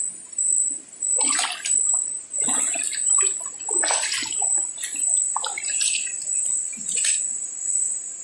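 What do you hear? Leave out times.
A chorus of cicadas and crickets gives a steady, rapidly pulsing high buzz throughout.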